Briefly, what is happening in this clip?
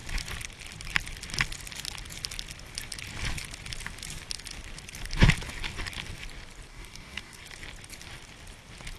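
Skis sliding through deep powder snow, a steady hiss broken by irregular crunches, crackling and a few louder knocks, picked up close on a body-worn camera.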